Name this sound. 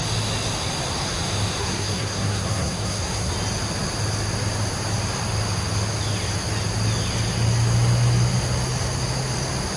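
insects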